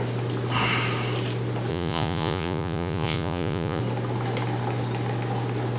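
Two-part epoxy resin being stirred in a plastic cup with a wooden stick that scrapes the cup's sides and bottom: faint scrapes and light ticks, with a brief louder scrape about half a second in. A steady low hum runs underneath.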